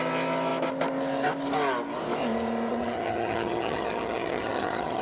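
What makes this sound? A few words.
car engine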